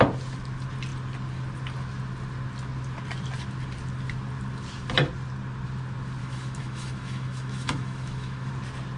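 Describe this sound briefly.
Kitchen knife and a rockfish being handled on a wooden cutting board at a steel sink during gutting: scattered knocks, scrapes and clinks.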